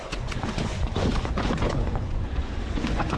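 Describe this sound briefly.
Mountain bike riding down a rough trail: tyres on dirt and rock with a steady clatter of knocks from the bike over rocks and roots.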